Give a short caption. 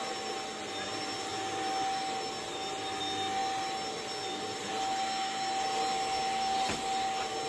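Vacuum cleaner running steadily while its floor head is pushed over carpet and rugs: an even motor whine with a constant tone.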